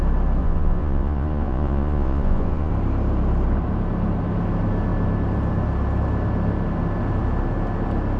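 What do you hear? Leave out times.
Backhoe's diesel engine running steadily while its hydraulics move the boom and bucket.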